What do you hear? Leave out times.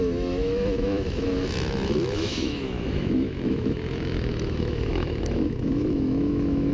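2002 Honda CR250R two-stroke dirt bike engine heard from onboard while it is ridden, revving up and falling off again and again as the throttle is worked through the corners and straights, with scattered knocks from the ride.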